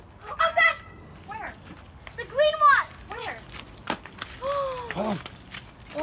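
Short, high-pitched calls from children's voices, rising and falling in pitch, with one sharp click about four seconds in.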